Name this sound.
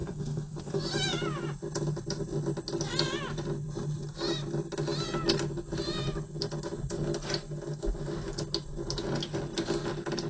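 kitten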